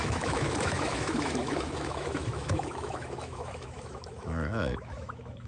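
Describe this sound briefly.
Water rushing and trickling along a kayak's hull, fading away as the kayak slows to a glide.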